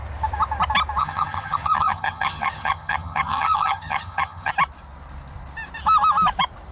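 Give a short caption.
Goose honking: fast runs of short honks and clucks, loud and close, repeated again and again with short pauses between runs.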